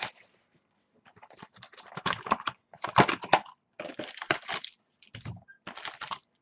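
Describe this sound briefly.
Plastic shrink-wrap being torn and crinkled off a cardboard trading card box, with quick taps and knocks of the box being handled and opened.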